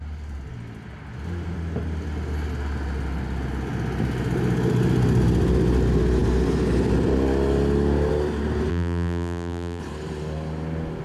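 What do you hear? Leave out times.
Rally car engines accelerating hard past, revving up and shifting through the gears, one car after another.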